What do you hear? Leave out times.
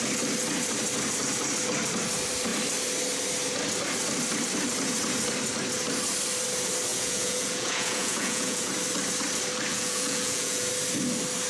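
Steady hiss of running workshop machinery with a constant mid-pitched tone running through it.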